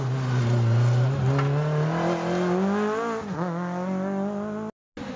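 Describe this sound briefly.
Rally car engine accelerating hard, its pitch climbing steadily.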